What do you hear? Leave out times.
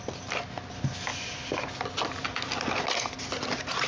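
Small cardboard box being lifted out, opened and handled, with rustling and crinkling of packaging and many small clicks and scrapes of cardboard flaps.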